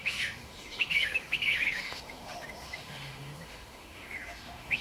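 Several birds chirping in many short, quick calls, with a softer, lower note repeating in the background.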